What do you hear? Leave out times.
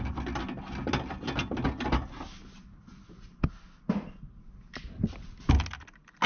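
Bolts being run into a truck's battery tray with hand tools: ratchet clicking, knocks and metal clatter.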